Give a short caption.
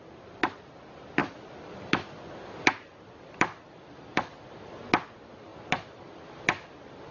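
A blade chopping into the base of a bamboo stalk.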